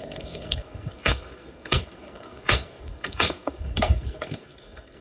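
Water trickling over hands into a stone basin, then five sharp clicks about two-thirds of a second apart.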